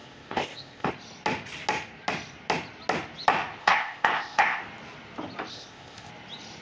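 A hammer driving nails into timber formwork: about a dozen sharp blows at two or three a second, growing louder, then two lighter taps.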